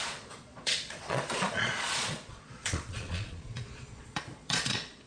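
Rustling and handling noise from hand tools being picked up and worked, among them a pair of metal pliers, with several separate sharp clicks. The loudest is a quick double click near the end.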